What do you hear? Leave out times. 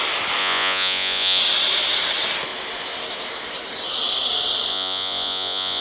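Festool mobile dust extractor running with a steady hiss of suction through the hose and drill template, while a cordless drill with a 15 mm routing bit bores holes into a wooden panel.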